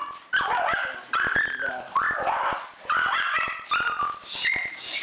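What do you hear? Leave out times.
Pet dogs whining and yelping in excited greeting.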